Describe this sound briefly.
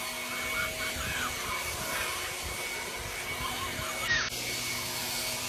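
Corded Ryobi electric leaf blower running steadily, a constant motor whine with rushing air.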